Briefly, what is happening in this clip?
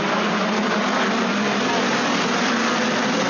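A pack of BriSCA Formula 2 stock cars running round the oval together, many engines sounding at once as one loud, steady drone of overlapping engine notes.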